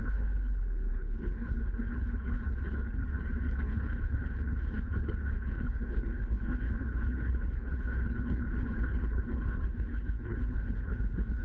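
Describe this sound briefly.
Snowmobile engine running steadily while the sled travels along a snow trail, heard close up from the machine itself with a deep, steady rumble and a constant whine.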